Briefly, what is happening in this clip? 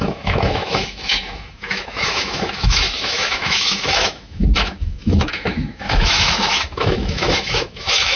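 Sheets of paper rustling and scraping in irregular short bursts as scraps are handled and sorted through in search of a piece of thin paper.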